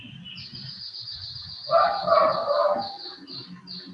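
A rooster crowing once, about two seconds in, for about a second. Behind it, a high, rapidly pulsing trill starts about half a second in and stops near the end.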